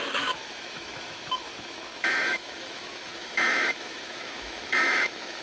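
Three short bursts of Emergency Alert System data tones over an FM radio's speaker, about 1.3 seconds apart over a faint hiss. Bursts this short, sent three times, are the End Of Message code that closes an EAS alert or test.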